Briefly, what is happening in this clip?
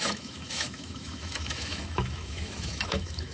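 Hammer knocking nails into split-bamboo slats and a bamboo frame.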